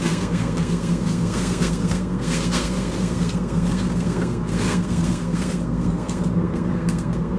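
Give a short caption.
Bubble wrap and plastic packaging rustling and crinkling as a large book is unwrapped by hand, with many small crackles over a steady low hum.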